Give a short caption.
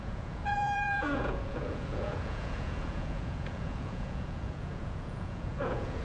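Steady wind rumble on the helmet or handlebar camera's microphone while cycling, over road traffic noise.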